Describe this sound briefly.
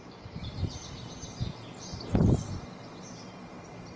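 Male great spotted woodpecker chiselling at its nest hole in a tree trunk.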